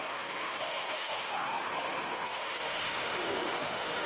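High-pressure water jet from a Ballorex B7KS-CW130 pressure washer spraying against a car door: a steady, loud hiss of spray.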